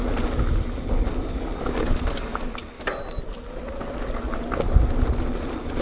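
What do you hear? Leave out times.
Mountain bike being ridden along a dirt trail: tyres rolling and the bike rattling over the ground, over a steady low rumble. A faint whirring tone rises and falls with speed, and sharp knocks come here and there.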